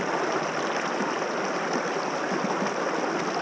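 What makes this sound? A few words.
stream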